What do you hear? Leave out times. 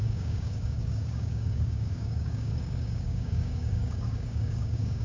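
A truck's engine runs steadily on the move, a continuous low drone.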